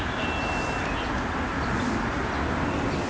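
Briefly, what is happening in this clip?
Outdoor city-park ambience: a steady hum of distant traffic.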